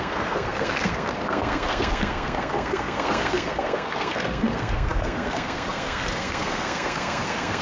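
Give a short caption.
Sea water washing and splashing around a 10 ft fishing kayak.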